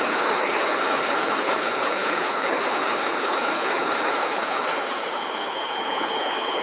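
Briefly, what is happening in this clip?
Model plane's motor and propeller whining over a steady rush of wind on the onboard microphone.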